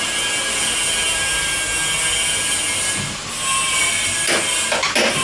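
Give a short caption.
A steady hiss with faint held tones.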